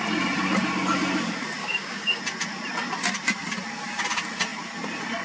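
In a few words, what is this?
vehicle engine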